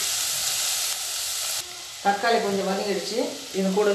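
Chopped onions, garlic and tomatoes sizzling in hot oil in an aluminium pressure cooker, a steady frying hiss that drops away abruptly about two seconds in.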